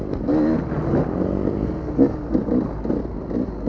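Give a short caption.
Dirt bike engine running under way, its pitch rising and falling as the throttle opens and closes.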